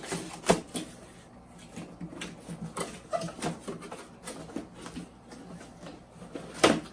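Cardboard box being opened by hand: irregular rustles, scrapes and sharp snaps as the flaps are pulled open, the loudest snap about six and a half seconds in.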